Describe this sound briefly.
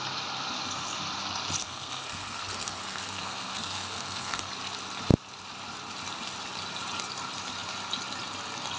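Masala-coated Indian mackerel shallow-frying in hot oil in a pan: a steady, dense sizzle.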